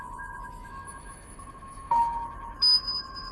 lippstadt, light promenade, installation the mediator
the installation is part of the project light promenade lippstadt curated by dirk raulf
further informations can be found at:
sound installations in public spaces